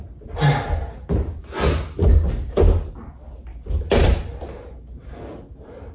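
Thuds of a person doing burpees: a run of knocks as hands and feet land on the floor, with the heaviest thump about four seconds in.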